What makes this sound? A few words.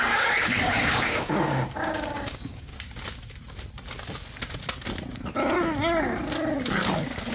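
puppy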